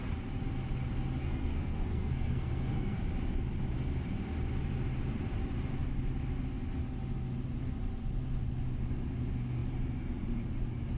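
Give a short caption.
Heavy truck's diesel engine running steadily at cruising speed, heard from inside the cab with road and tyre noise.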